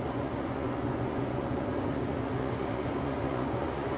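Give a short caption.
The engines of a large LNG-powered container ship droning steadily as it passes, a low hum made of several held tones over an even rush.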